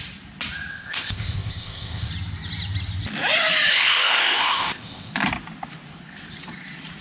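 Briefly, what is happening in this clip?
A tent stake for a guy line being hammered into the ground.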